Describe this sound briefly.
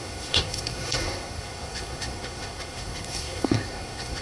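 Scattered sharp clicks and taps of marker pens and craft tools being handled and set down on the craft desk.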